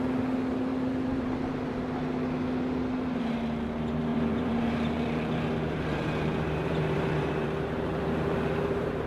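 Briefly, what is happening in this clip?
John Deere 5820 self-propelled forage harvester running steadily.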